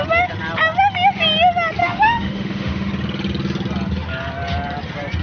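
A baby's high-pitched babbling and squeals, bending up and down, for the first half. Then a small motorcycle engine runs past with a steady low hum for about two seconds.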